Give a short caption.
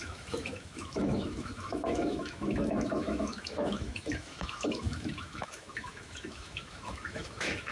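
Oil and water from a traditional screw olive press trickling and dripping out from under the pressed mats of olive paste into a stone basin, with a few sharp clicks.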